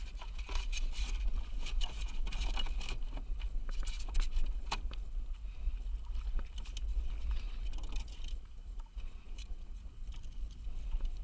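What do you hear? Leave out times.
Wading and handling a wire-mesh crab scoop net in shallow water: irregular water sloshing and splashing with scattered clicks, knocks and rattles from the net and crabs, over a steady low rumble.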